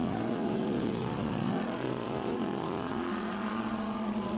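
Muscle car's V8 engine accelerating hard, its pitch climbing over the first two seconds and then holding steady at high revs.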